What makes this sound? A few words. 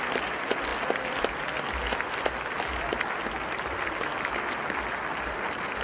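applause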